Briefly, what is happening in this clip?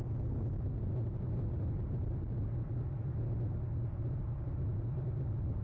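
A steady low rumbling noise with a faint, thin high whine above it, unchanged throughout.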